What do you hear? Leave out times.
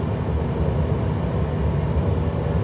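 Jet airliner cabin noise in flight: a steady, low rumble.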